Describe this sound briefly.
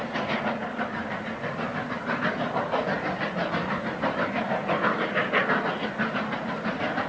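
War Department 2-10-0 and LMS Black 5 4-6-0 steam locomotives double-heading a train up a 1 in 49 gradient, their exhausts beating in a steady rapid chuffing as they work hard on the climb.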